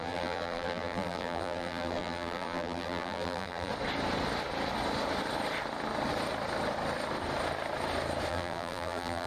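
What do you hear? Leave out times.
Airbus EC135 twin-turbine air-ambulance helicopter hovering and descending on approach.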